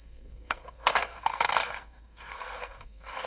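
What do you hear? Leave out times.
Dry, uncooked fryums and appalam pieces rattling onto an aluminium plate and plastic bags rustling, in several loud bursts.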